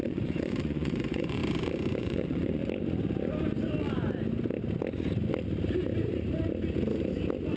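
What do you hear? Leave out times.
Flat-track racing motorcycles running on the track, the nearest engine loud and close with a fast, uneven low chugging.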